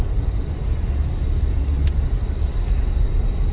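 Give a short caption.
Inside a car's cabin: engine and tyre rumble on a wet road.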